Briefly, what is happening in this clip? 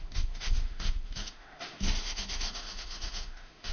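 Wire brush scrubbing a hot steel tractor hitch bracket clamped in a vice, in several spells of quick scratchy strokes.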